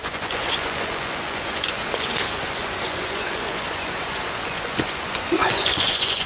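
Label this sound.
songbird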